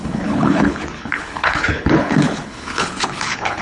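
A cardboard YouTube Silver Play Button box being unpacked by hand: the lid is lifted, the foam insert and paper letter are moved, giving scattered knocks, scrapes and rustles.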